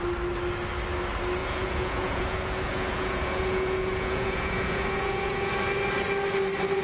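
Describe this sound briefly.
A long container freight train passing close by, its wagons' wheels rumbling and clattering over the rails.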